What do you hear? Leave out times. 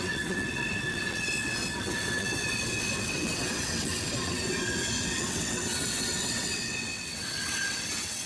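Loaded freight train of tank cars rolling past on a curve, its wheel flanges squealing on the rail in several high, shifting tones over a steady low rumble of wheels on track.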